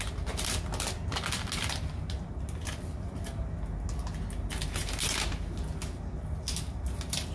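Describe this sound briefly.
Clear plastic cellophane bags crinkling and crackling in irregular bursts as gloved hands slide cookies into them and handle the bags, over a steady low hum.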